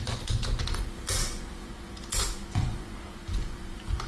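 Typing on a computer keyboard: a quick run of keystrokes in the first second, then three separate, louder clicks.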